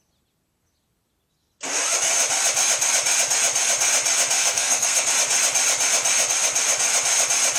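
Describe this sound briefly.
MTD lawn tractor engine being cranked by its electric starter in four long tries with short pauses between them, the last preceded by two brief blips. It turns over but does not catch: it is getting fuel to the carburetor after a fuel-filter change, and the owner suspects the carburetor.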